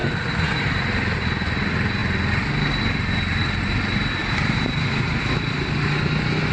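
Bajaj Pulsar NS motorcycle engine running steadily while riding at low speed, with a thin, high, steady whine over the engine hum.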